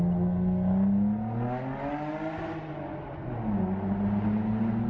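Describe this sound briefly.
Saab 9-3 Turbo X's turbocharged 2.8-litre V6 running through a nearly straight-piped exhaust (downpipe and midpipe fitted, rear muffler deleted), heard from inside the cabin while driving.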